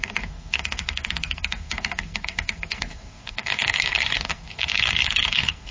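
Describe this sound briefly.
Typing on a foamless Mode 65 mechanical keyboard with relubed Gateron Oil King linear switches, an isolated top-mounted carbon fiber plate and GMK ABS keycaps. A single keystroke comes first.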